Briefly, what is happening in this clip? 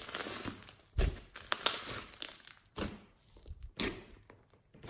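Hands kneading, pressing and stretching fluffy slime mixed with small beads, making irregular squishing and crackling sounds.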